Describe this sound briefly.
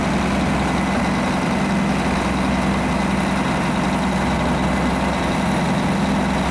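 Scania diesel engine of a Bruks wood chipper running steadily under a constant load.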